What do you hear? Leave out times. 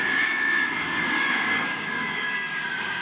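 Lockheed C-5 Galaxy's four turbofan engines whining on landing approach.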